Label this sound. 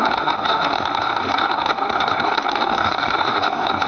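engine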